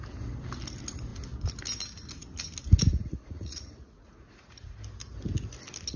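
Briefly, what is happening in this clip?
Metal ID tag on a small dog's collar jingling in quick clinks as the dog is petted and moves about, with a few dull thuds.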